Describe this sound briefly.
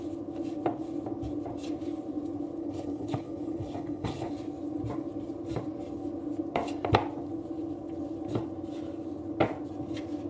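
Fingers rubbing butter dough into flour in a wooden bowl, crumbling it, with scattered light clicks and taps against the bowl over a steady low hum.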